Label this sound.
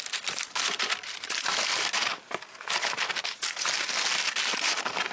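packing paper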